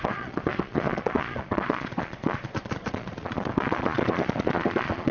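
Paintball markers firing rapidly, many shots a second from several guns at once, overlapping into a continuous popping stream.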